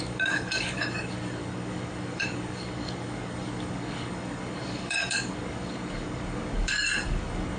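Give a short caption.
Metal utensil clinking and scraping against a dinner plate while eating.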